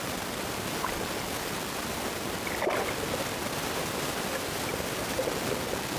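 Sea water sloshing and splashing around a waterproof action-camera housing as it moves at and under the surface, over a steady hiss, with one sharper splash about three seconds in.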